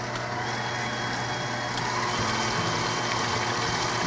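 KitchenAid Professional 6000 HD stand mixer running at low speed, its motor humming steadily as the beater mixes cake flour into batter; the hum grows a little louder about halfway through.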